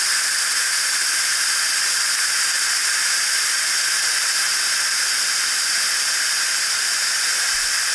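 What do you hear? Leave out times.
Steam jetting from the pressure release valve of an Instant Pot Lux 6-in-1 electric pressure cooker, a loud, steady hiss as the pot vents at working pressure.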